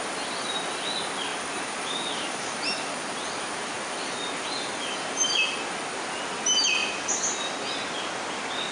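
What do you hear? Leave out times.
Many birds chirping and calling in short, quick notes over a steady rush of water.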